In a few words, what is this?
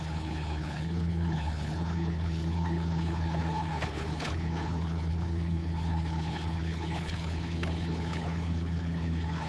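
track loader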